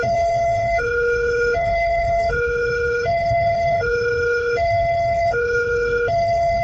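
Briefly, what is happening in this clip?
Railway level-crossing warning siren sounding a steady high-low two-tone alarm that repeats without a break, over a low rumble.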